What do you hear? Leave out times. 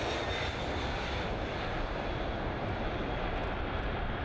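Boeing 747-400's four jet engines at takeoff thrust as the airliner lifts off and climbs past: a loud, steady rush and rumble.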